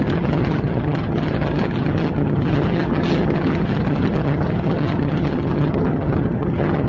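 Wind buffeting the microphone of a helmet camera on a moving motorbike: a steady low rumble that covers any engine sound.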